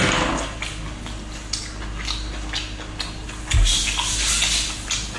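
Close-miked eating sounds from a boiled lobster: scattered small clicks of shell being handled and chewed. A louder rustling burst comes just after the start, and a longer one about three and a half seconds in.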